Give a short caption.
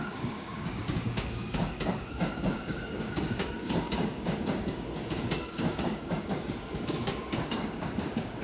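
R179 subway train pulling out and running past, its wheels clattering over the rail joints.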